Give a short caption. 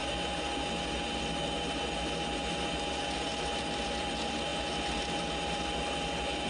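Mini lathe running steadily with a constant whine while a parting blade slowly cuts off a 1-1/4 inch 1018 steel rod.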